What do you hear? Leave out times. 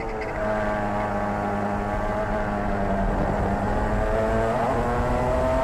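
Racing kart engine heard from on board, its pitch rising and falling with the throttle through the corners.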